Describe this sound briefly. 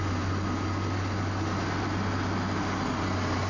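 Heavy construction machinery engine running steadily, a constant low hum.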